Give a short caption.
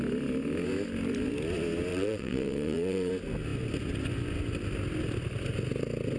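Enduro motorcycle engine heard on board while riding a dirt trail, revving up and down again and again as the throttle is opened and closed.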